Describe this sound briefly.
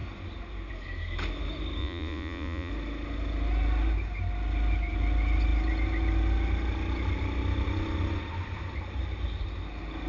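Sodi rental go-karts running hard around a track, their engine note rising and falling again and again as they speed up and slow down through the corners.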